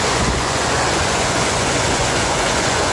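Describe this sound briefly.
Fountain water splashing steadily, many streams pouring over the rim of a scalloped stone bowl into the basin below.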